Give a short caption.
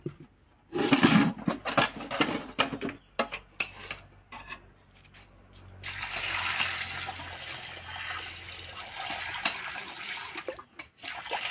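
Water poured from a pot, splashing and running over muddy taro corms as they are washed on a concrete floor. It comes in several short stretches.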